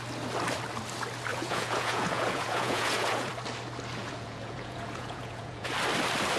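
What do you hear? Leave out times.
Water splashing and churning at the surface as bull sharks thrash and strike at bait on a feeding pole, in surges.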